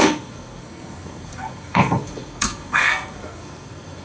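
Drinking from a glass mug and setting it back down on a desk: a few sharp clicks and knocks spread over the few seconds, the last with a short rustle.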